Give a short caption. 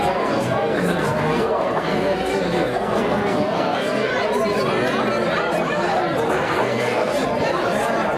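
Congregation chatter: many people talking and greeting one another at once, overlapping conversations with no single voice standing out, steady throughout.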